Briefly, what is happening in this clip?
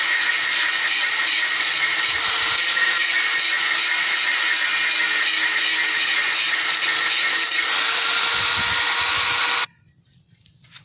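Handheld electric angle grinder running steadily as it grinds down the edge of a metal ignition part, a steady whine over grinding noise.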